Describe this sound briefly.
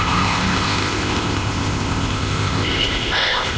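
City street traffic.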